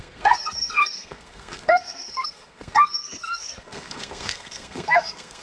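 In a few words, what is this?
dog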